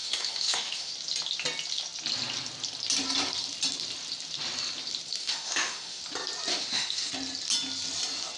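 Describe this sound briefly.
Cashews, raisins and fried vegetables sizzling in hot oil in a metal kadai. A metal spatula scrapes and knocks against the pan at irregular moments as they are stirred.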